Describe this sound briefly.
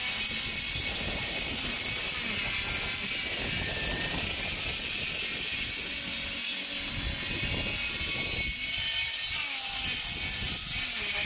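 Handheld electric circular saw running and cutting through a wooden board, a steady high-pitched whine.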